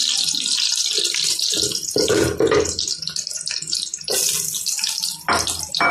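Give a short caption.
Whole spices and sliced onions sizzling in hot oil in an aluminium pot.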